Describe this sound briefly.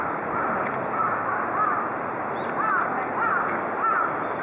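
Garden pond fountain splashing steadily, a constant water hiss.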